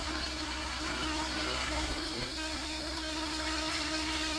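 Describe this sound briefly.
Mikado Logo 700 electric RC helicopter flying: the steady whine of its motor and rotor blades, growing louder as it comes closer.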